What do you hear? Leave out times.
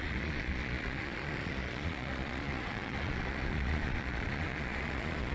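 Wind buffeting the microphone: an uneven low rumble under a steady rushing noise.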